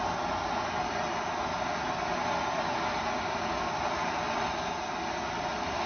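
Blowtorch flame hissing steadily.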